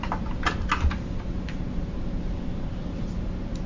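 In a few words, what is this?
plastic parts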